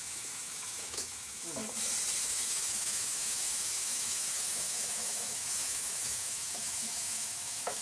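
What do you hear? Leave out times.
Chopped onion, garlic, bell peppers and tomato sizzling in oil in a stainless steel pot while a wooden spoon stirs them.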